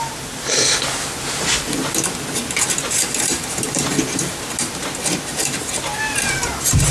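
Small clicks and ticks of metal wire fan clips being worked into the fins of a tower CPU heatsink and against the plastic fan frame, with a short rustle about half a second in and a soft thud near the end.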